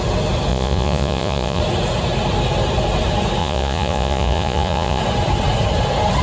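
Metro train heard from inside the car while running: a steady low rumble, with a faint motor whine that steps up in pitch near the end.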